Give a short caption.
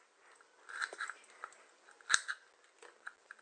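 Knife cutting raw peeled potatoes into chunks on a wooden chopping board: a handful of separate crisp crunches as the blade goes through and taps the board, unevenly spaced, with small ticks in between.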